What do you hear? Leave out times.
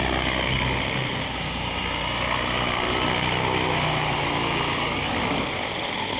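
Funcopter RC helicopter flying low, its motor and spinning rotors giving a steady whirring hum whose pitch shifts up and down as it manoeuvres.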